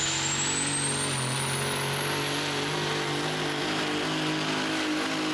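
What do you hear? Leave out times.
Caterpillar diesel engine of a pulling semi truck running at full throttle under heavy load while it drags a weight-transfer sled.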